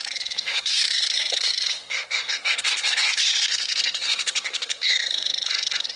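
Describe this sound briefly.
Belted kingfisher giving its rattling call: rapid dry clicking notes in several long runs, with short breaks between them.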